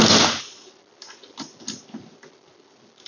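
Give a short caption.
Cordless drill driving a screw through a metal blind mounting bracket.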